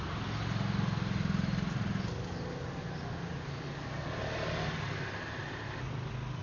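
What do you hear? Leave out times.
Dense motor-scooter traffic running steadily, with occasional horn toots and the voices of people in the street.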